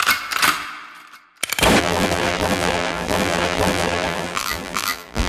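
Two sharp bangs with a long fading tail, then a dense, loud run of cracks and bangs about two a second. A deep low boom comes in near the end.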